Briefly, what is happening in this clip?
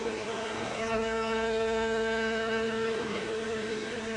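Hydraulic waste paper baler running: its electric motor and hydraulic pump give a steady, droning hum with a constant pitch.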